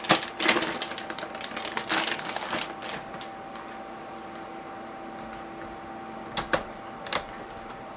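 Crinkling plastic wrapping and handling clatter as a new laptop battery is unwrapped and lined up. Then, about six to seven seconds in, three sharp clicks as the battery snaps into the Dell Latitude D620's battery bay. A faint steady hum runs underneath.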